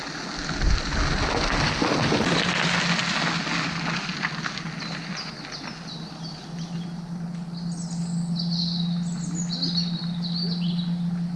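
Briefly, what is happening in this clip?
Mountain bikes rolling over a gravel forest road, with birds chirping.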